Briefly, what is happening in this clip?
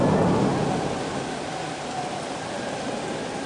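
Thunder rumbling over a heavy summer downpour.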